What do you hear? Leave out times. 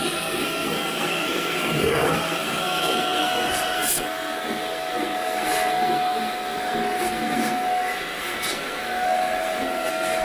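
CoreXY 3D printer running a print: its fans give a steady whine while the stepper motors hum and shift in pitch as the print head moves back and forth. A few brief clicks are heard along the way.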